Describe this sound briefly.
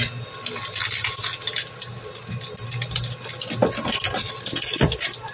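Plastic seasoning sachet crinkling and crackling in the hands as it is handled and torn open: many small sharp crackles in quick succession. A faint steady hum runs underneath.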